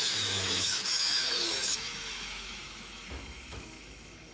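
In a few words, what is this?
angle grinder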